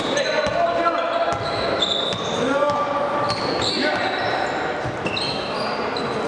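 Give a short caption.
Live basketball game in a gymnasium: a basketball repeatedly bouncing on the court floor, with players and spectators calling out and the sound echoing around the hall.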